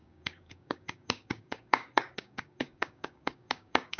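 One person clapping hands steadily, about five claps a second, picked up by a video-call microphone with a faint low hum behind it.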